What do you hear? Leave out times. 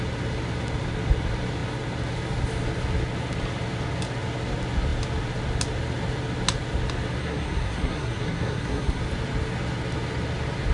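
Steady low machine hum in a small room, with scattered light clicks and taps of a paintbrush in a metal watercolour tin and on paper.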